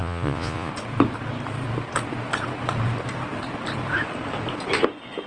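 Close-miked crunching of dry, unglazed fired clay being bitten and chewed: sharp irregular crunches every half second to second, over a low steady hum that stops shortly before the end.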